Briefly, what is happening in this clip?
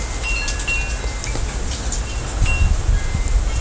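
Chimes ringing in scattered, irregular short high notes over a low steady rumble.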